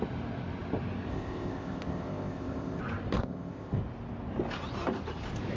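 Car engine idling with a steady low hum while people climb into the car: a series of knocks and thumps, the two loudest around three and a half and four seconds in.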